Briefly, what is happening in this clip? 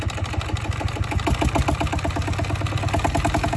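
Chinese SD1110 single-cylinder horizontal diesel engine running with a fast, even chugging. Its loudness swells and eases a few times as its hand speed-control lever is moved.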